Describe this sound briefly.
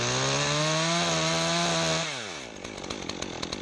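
Stihl chainsaw revved up to full throttle and let back down, over and over. It runs in a few long high-revving bursts.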